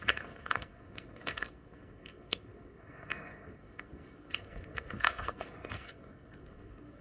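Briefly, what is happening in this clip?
Clear plastic pocket pages of a trading-card binder being turned and handled.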